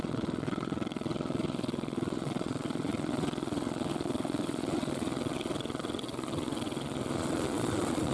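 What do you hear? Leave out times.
Engines of motorised outrigger fishing boats running steadily as the boats push through breaking surf, with the wash of the waves beneath.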